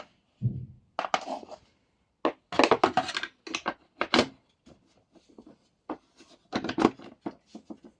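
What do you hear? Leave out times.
Hard plastic clicks, knocks and scrapes from handling the parts of a Philips Universe FC9004 bagged vacuum cleaner, as the reusable dust bag in its holder is fitted into the dust compartment and the filter frame is handled.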